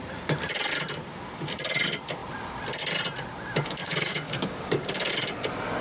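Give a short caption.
Ratchet handle on a 2-ton scissor jack worked back and forth.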